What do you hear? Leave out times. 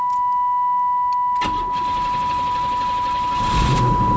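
Buick Century station wagon being started: a few short warning-chime beeps.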